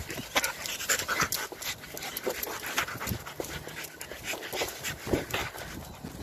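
Labrador panting in quick, uneven breaths.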